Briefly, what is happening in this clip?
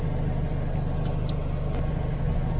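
Car engine idling steadily.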